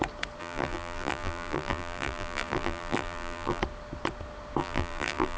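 Computer mouse clicking irregularly, a few sharp clicks a second, as strokes are drawn one by one, over a faint steady hum.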